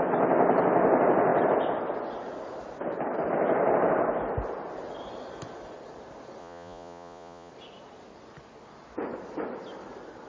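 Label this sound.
bangs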